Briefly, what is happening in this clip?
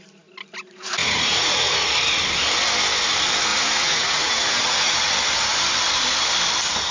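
Packing tape and foil crinkling and tearing as a tape template is handled and smoothed, with scattered clicks and a few short squeals.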